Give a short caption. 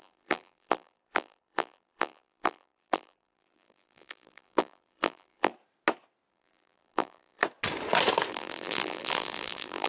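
A hammer driving nails into the spruce (white deal) rails of a wooden gate, pinning the mortise-and-tenon joints.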